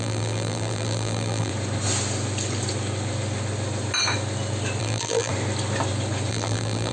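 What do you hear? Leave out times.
Prawn masala simmering in an aluminium pot, with a few sharp clinks of a steel slotted ladle against the pot.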